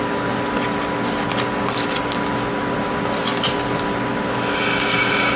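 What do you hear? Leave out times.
Basketball trading cards being handled and flipped one by one: scattered light clicks and slides of card stock against card stock, over a steady electrical hum.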